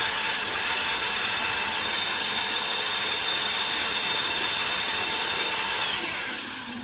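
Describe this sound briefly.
Power drill spinning a spring-loaded cylinder hone inside the worn bore of a tractor clutch pedal, honing it out.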